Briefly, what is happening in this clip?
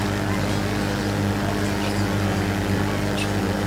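Steady low electrical hum from the public-address system. Faint voices murmur over it.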